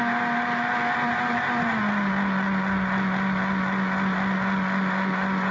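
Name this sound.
blender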